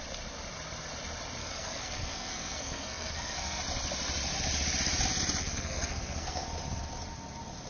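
Motor scooter engine passing close through flood water, with the hiss of splashing water. Both swell to their loudest about five seconds in, then fade.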